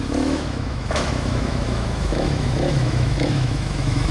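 Kawasaki KX450 dirt bike's single-cylinder four-stroke engine running at low revs with an even, rapid putter, revving up slightly near the end.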